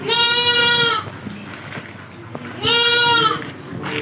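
A goat bleating twice: two high, steady calls of about a second each, some two and a half seconds apart.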